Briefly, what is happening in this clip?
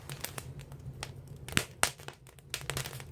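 Firewood burning in an agungi, a traditional Korean wood-fired firebox.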